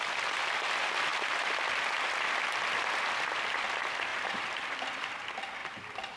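Large audience applauding, swelling in quickly at the start, holding steady, then fading over the last couple of seconds.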